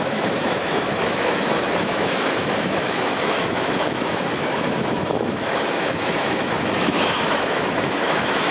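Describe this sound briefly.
Empty covered hopper cars of a freight train rolling past steadily, with wheels clattering over the rail and several spells of high wheel squeal.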